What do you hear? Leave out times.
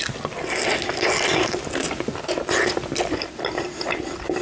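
Close-miked eating of sauced chicken wings: wet chewing, lip smacks and crunchy bites, with sticky sounds as the meat is pulled from the bone. The sounds come irregularly, with a few louder crunches.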